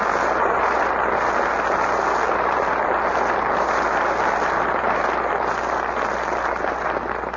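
Live studio audience applauding steadily, then fading out near the end.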